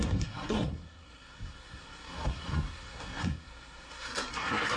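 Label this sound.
wooden boards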